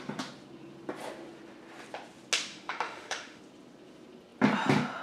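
Dried oregano flower heads and stems crackling and rustling as they are handled and rubbed between the fingers to free the seeds, in scattered sharp crackles. A louder rustle with a low bump comes near the end.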